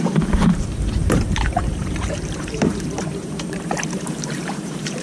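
Kayak paddling: paddle strokes splashing in the water and knocking against the kayak, with a sharp knock just under three seconds in.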